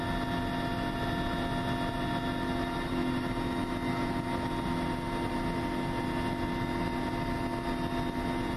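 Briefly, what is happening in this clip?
Steady drone of an aircraft in flight heard inside its cabin: constant engine whine in several steady tones over a rushing hiss.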